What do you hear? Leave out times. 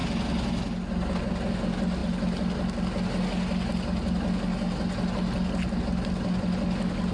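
A small boat engine running steadily with an even, low pulse.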